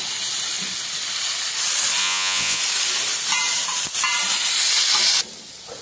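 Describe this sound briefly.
Food frying in hot oil: scattered light crackles and clicks.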